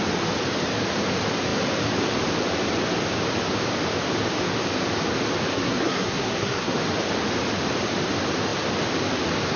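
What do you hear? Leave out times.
Water rushing steadily over a small waterfall cascade on a creek.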